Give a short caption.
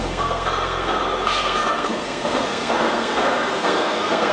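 Steady machinery noise of a hot-rolling section mill in operation.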